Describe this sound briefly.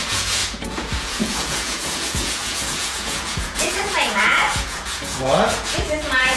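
Drywall wall being sanded by hand, the sandpaper rubbing over spackle in quick back-and-forth strokes.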